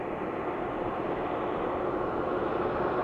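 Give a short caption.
Semi truck driving past on a highway.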